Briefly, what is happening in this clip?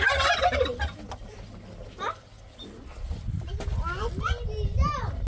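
A young child's high voice and laughter.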